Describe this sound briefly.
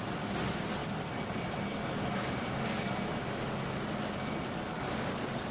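Steady machinery hum of a steel pipe mill, with occasional sharp metallic knocks and clanks.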